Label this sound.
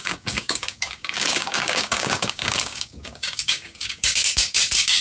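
plastic bag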